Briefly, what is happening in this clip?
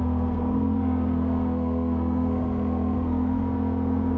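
ATV engine running steadily at a nearly constant speed, its pitch dipping slightly and recovering a few times.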